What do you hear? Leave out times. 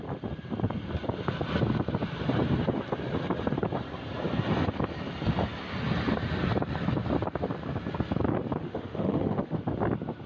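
Wind buffeting the microphone of a camera mounted on a moving motorcycle, mixed with the bike's engine and tyre noise.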